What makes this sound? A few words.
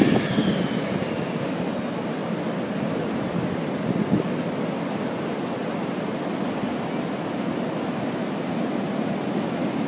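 RC helicopter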